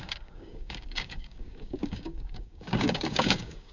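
Fishing rods and reels clicking and rattling against each other as a hand sorts through a boat's rod locker. A string of light knocks, with a busier clatter about three seconds in.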